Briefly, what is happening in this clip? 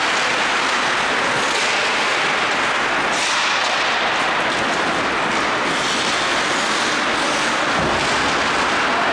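Ice hockey game heard in an ice hall: a steady wash of rink noise.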